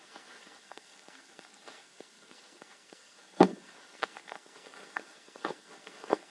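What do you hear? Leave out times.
Bubble wrap being handled and pulled off a long object, with faint crinkling and scattered crackles.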